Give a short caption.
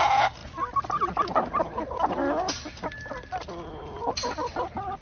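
A mixed flock of backyard chickens clucking and calling.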